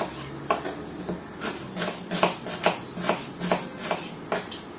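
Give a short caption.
Kitchen knife slicing onion into half-rings on a wooden cutting board.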